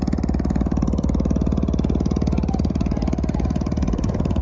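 Engine of a wooden river boat running steadily at a constant pace, an even, rapid pulsing with a steady low hum under it.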